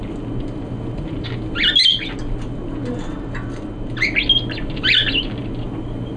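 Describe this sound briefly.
Pet parakeets chirping in short, scattered bursts, about five in all.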